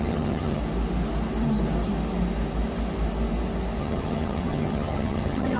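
Steady low hum and hiss of room noise, with no distinct event standing out.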